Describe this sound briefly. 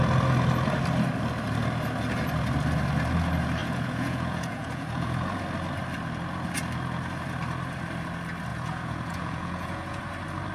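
Kubota M6040SU tractor's diesel engine running steadily under load while pulling a disc plough through dry soil. It grows louder over the last part as the tractor draws closer.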